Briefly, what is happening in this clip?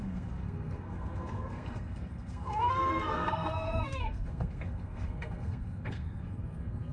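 Backyard chickens.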